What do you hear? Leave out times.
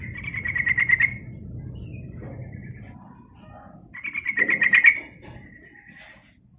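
Yellow-vented bulbul (trucukan) singing.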